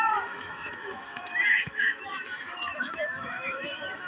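Voices of spectators talking and calling out, too unclear to make out, over a steady background of crowd noise.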